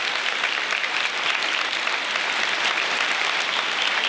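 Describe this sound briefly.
Large audience of pupils applauding steadily, a dense patter of many hands clapping.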